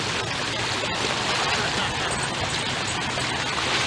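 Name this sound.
ocean waves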